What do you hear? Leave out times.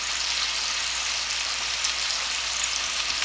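Thin boneless chicken breasts frying in olive oil in a nonstick skillet: a steady sizzle.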